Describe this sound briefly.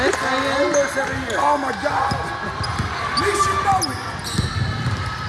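Basketball being dribbled on a hardwood gym floor, repeated bounces during live play, with players' voices calling out across a large gym.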